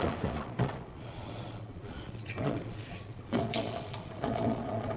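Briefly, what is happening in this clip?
Tap water running into a small 5-litre oak barrel and sloshing inside as it is rinsed out, with several sharp knocks and splashes as the barrel is handled and tipped out over a steel sink.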